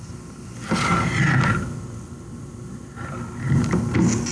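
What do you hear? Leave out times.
Handling noises on a desk.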